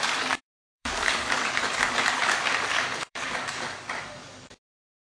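Crowd applauding, a dense patter of many hands clapping. It cuts out abruptly to dead silence twice, then fades and cuts off about a second before the end.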